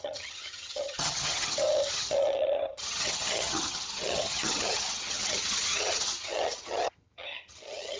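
Toy stunt RC car driving in starts and stops: its small electric motors whirring while the plastic body and wheels rattle on a hard floor.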